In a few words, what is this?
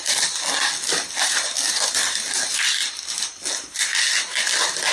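balloon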